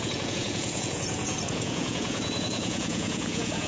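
A motor vehicle engine idling, a steady fast low pulse that is clearest in the second half, with voices in the background.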